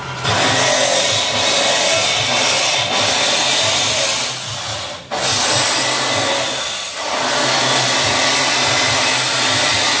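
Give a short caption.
Angle grinder with a cut-off disc cutting steel, the steady cutting noise breaking off briefly a few times.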